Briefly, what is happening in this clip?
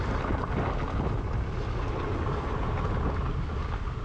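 Steady wind rumble on the microphone mixed with tyre noise on a gravel track, from riding an electric unicycle.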